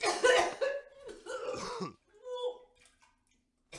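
A man coughing harshly, with a strained vocal sound that drops in pitch about two seconds in, then a short fainter vocal sound.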